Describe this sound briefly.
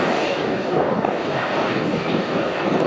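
Jet airliner engine noise, a steady rushing sound with no clear pitch.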